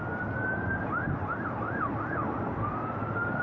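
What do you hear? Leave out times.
An emergency vehicle siren wails.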